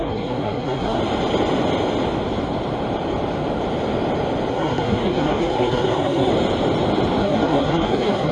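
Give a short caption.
Ocean surf washing steadily against a rock ledge.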